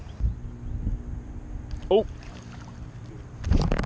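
Low rumbling wind and handling noise on a body-worn camera microphone while a lure is worked from the bank, with a short exclaimed 'oh' about halfway through. Near the end comes a loud, sharp rush as the rod is swept back to set the hook on a striking bass.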